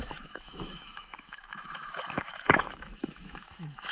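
Lake water sloshing and dripping around a waterproof camera as it comes up through the surface, with small scattered knocks and one sharper click about two and a half seconds in.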